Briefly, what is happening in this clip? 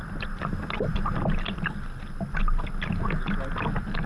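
Sea kayak being paddled: the double-bladed paddle dips and splashes on each stroke, and water slaps and splashes against the kayak's hull. Many small splashes run through it.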